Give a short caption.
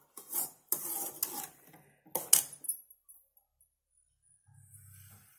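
A steel spoon stirring and scraping thick apple halwa around an aluminium pan in several rough strokes.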